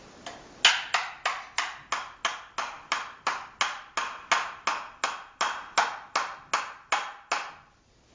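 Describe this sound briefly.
Wooden mallet rapidly tapping a tight tenon into its mortise, wood on wood.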